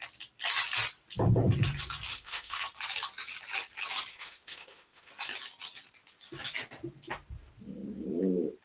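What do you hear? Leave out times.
Paper trading cards and their packaging handled by hand: long stretches of rustling and crinkling as a new stack is opened and cards slide against each other. There are sharp clicks and a few low thumps of the cards and hands against the table.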